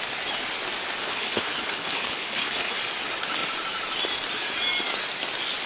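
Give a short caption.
Steady patter of rain on forest foliage, with scattered sharper drips.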